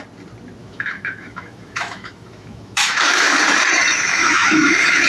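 A few light clicks, then about three seconds in a sudden start of a loud whirring rattle: battery-powered TrackMaster and Plarail toy trains running along plastic track.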